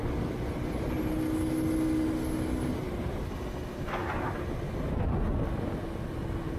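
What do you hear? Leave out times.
Honda C90 single-cylinder four-stroke engine of a Dax motorcycle running steadily under way, with wind rushing over the microphone and road noise.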